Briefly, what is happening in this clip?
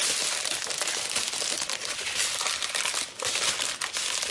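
Clear plastic bags crinkling and rustling as the small bags of diamond-painting drills are handled and packed away.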